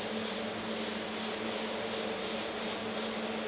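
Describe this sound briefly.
HVLP spray gun hissing as it sprays paint onto an engine block, the hiss coming in on-and-off bursts as the trigger is pulled and released.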